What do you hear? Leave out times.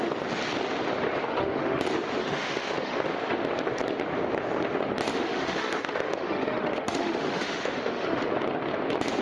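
Many fireworks and firecrackers going off across a town at once: a dense, unbroken crackle of bangs and pops, near and far, with no pause.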